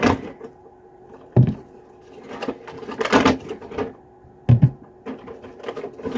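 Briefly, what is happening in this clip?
Handling noise from small hot sauce bottles and their packaging: irregular clicks, knocks and rustling, with a faint steady hum underneath.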